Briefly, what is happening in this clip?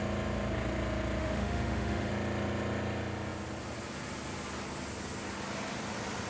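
Engine-driven pressure washer running steadily, its high-pressure water jet hissing as it sprays a brick wall.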